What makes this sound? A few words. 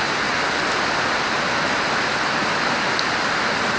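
waterfall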